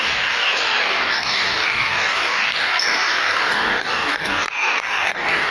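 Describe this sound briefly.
Table tennis rally: the celluloid ball clicking sharply off the bats and the table.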